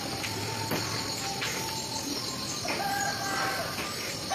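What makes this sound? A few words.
rooster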